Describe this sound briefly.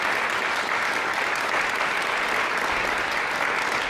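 A small audience applauding steadily.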